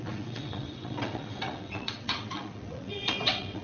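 Plastic clicks and knocks from the casing and scanner unit of a partly disassembled Canon G3020 inkjet printer being lifted and handled, with a brief high squeak and a couple of sharper clicks a little past three seconds in.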